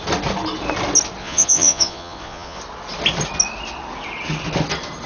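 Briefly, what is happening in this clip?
European goldfinches in a breeding cage: bursts of wing fluttering.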